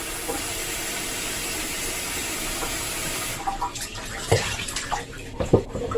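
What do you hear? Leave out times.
Kitchen tap running into a stainless steel sink while raw chicken pieces are rinsed and rubbed by hand under the stream.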